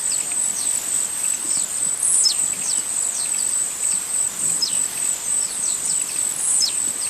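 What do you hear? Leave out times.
Steady, rapidly pulsing high insect trill.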